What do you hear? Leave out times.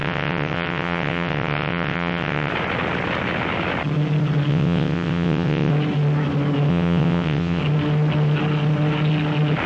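Racing motorboat engines running, with a steady hum and hiss underneath.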